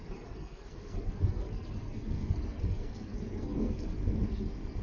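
Thunder rolling in a long low rumble that builds about a second in and swells and fades, over steady rain.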